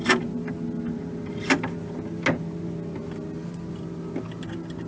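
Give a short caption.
Cordless drill-driver running screws into pre-drilled timber to fix gallow brackets to a porch post and beam.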